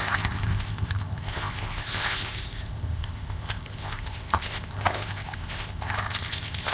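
Sea water sloshing and splashing over a steady low rumble, with a brief sharp squeak a little more than halfway through.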